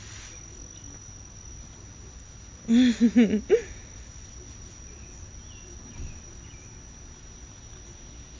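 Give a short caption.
A cricket trills steadily at a high pitch in the background.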